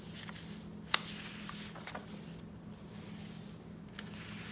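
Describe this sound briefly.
Paper pages of a bound journal being turned by hand.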